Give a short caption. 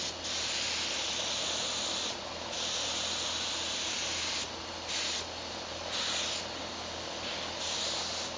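Spray gun hissing as it sprays finish onto a wooden bench.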